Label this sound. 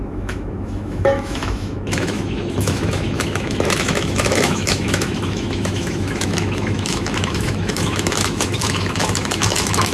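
plastic bag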